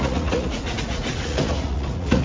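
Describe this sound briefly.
Detailing brush scrubbing a foam-covered car engine bay: repeated rough rubbing strokes.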